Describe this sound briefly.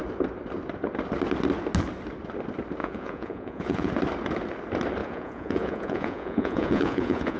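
New Year's fireworks going off all over a town: a continual mix of bangs and crackling.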